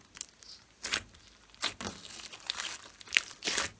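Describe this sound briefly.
Hands squeezing and kneading a large blob of glossy slime mixed with foam beads, giving irregular sticky pops, crackles and squishes, with a couple of quieter pauses.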